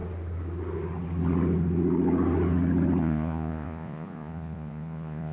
Soundscapes > Other
A unexpected recording of a Spitfire passing by at Croxall Lakes, Staffordshire. Plane passing over due to be armed services day. Edited in Rx11. Distant birds in background.
by, airplane, aircraft, Aeroplane, spitfire, birds, plane, passing, distant